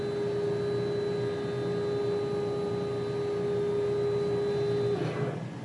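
NEMA-34 stepper motor driving a CNC router's X axis at a slow 119 inches per minute: a steady, pure whine that breaks off about five seconds in, with a short rustle as the carriage slows and stops.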